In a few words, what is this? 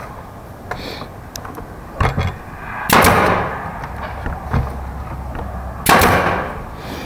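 nail gun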